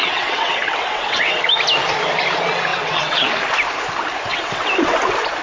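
Many short, quick bird chirps over the steady rush of river water.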